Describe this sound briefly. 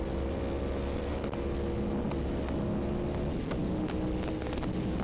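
Yamaha YZF-R1M's crossplane inline-four engine running at a steady cruise, over a haze of wind noise.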